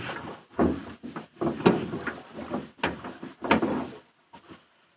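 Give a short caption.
Strokes being worked in a small boat.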